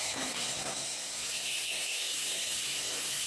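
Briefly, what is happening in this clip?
Handheld angle grinder cutting into a steel cart frame: a loud, continuous grinding hiss with a whine that dips and rises as the disc bites.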